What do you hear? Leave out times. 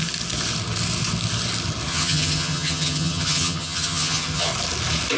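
Massage friction: hands or tools rubbing and sliding over skin, a continuous crackly rustle with many small clicks and pops.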